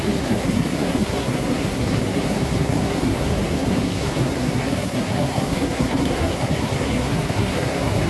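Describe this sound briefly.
Waterfall: a steady, deep rush of falling water.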